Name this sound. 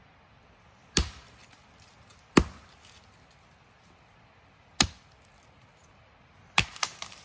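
axe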